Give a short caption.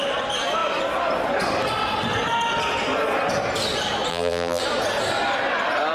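Basketball game in a gymnasium: a basketball bouncing on the hardwood floor amid the continuous indistinct voices and shouts of players and spectators, echoing in the large hall.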